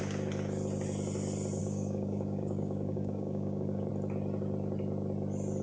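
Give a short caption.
Steady low electrical hum, a stack of mains-hum tones, from the choke ballast of a high-pressure sodium vapour lamp that has just been ignited and is warming up. A few faint high chirps come and go over it.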